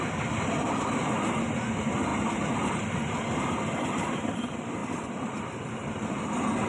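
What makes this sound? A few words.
passenger train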